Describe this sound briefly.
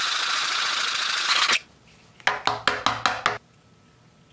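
Sandpaper on a foam sanding block scratching back and forth over the cut plastic edge of a bottle neck. A short bout comes first.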